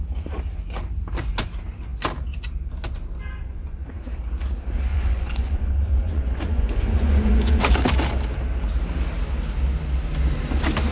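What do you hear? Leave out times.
Plastic dashboard trim of an older Honda CR-V being handled and pried loose by hand.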